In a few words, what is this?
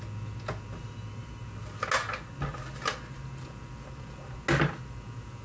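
craft supplies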